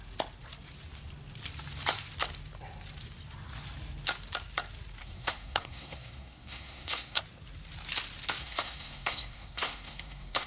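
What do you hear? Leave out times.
Wood campfire crackling, with irregular sharp snaps and pops over a low steady rumble.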